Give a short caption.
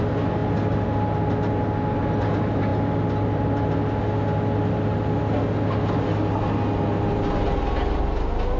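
Ride-on roller compactor running as it drives over a gravel road base. Its engine drones steadily with a constant whine.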